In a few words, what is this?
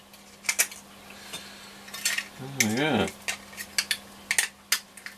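metal module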